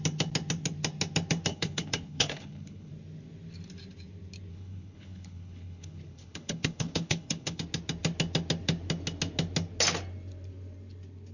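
Rapid, even metallic clicking, about seven clicks a second, in two runs that each end in a short scrape, over a low steady hum.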